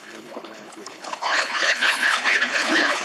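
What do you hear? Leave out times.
Monkeys splashing in pool water, in irregular bursts.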